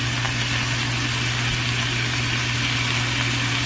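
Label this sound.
frying food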